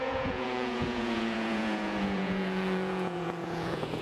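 Kawasaki Ninja sport motorcycle riding toward and past the microphone, its engine note falling slowly in pitch. The tone changes abruptly near the end as the bike draws level.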